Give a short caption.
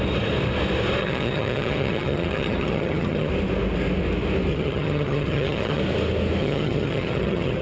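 City street traffic and a steady low rumble of wind and jostling on a chest-mounted action camera while jogging.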